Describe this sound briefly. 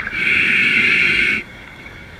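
Scuba diver breathing through a regulator underwater.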